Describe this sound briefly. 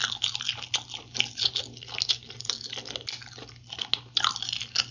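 Close-miked crunching and chewing of sauce-glazed fried chicken, bite after bite.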